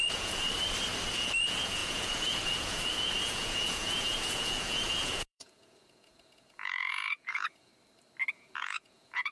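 A steady high-pitched chirring chorus with hiss behind it cuts off suddenly about halfway through. Then, over near silence, frogs croak: one longer call followed by several short ones.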